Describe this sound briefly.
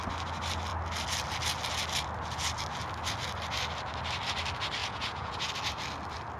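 Hens pecking at scattered mixed grain on dry grass and straw, a rapid irregular ticking, with grain pattering down from a plastic scoop.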